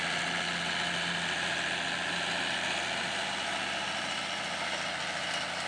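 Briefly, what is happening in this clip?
Allis-Chalmers 200 tractor's six-cylinder diesel engine running steadily under load as it pulls a tandem disc through the field.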